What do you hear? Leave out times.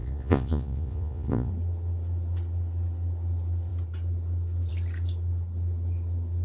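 Thick pastes and syrup being scraped and dropped into a stainless steel mixing bowl: wet squishy sounds and a few sharp knocks of utensils on the bowl, over a steady low hum.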